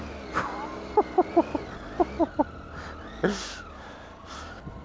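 Triumph Tiger 800 XC's 800 cc three-cylinder engine running at low revs, its pitch wavering with small throttle changes on a slow, slippery trail. About a second in come two quick runs of short pitched chirps, three or four each, and a couple of sharp knocks.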